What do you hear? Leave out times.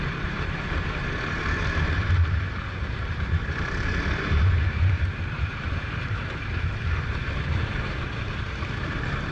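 Snowmobile engine running steadily under way, with wind rushing over the microphone.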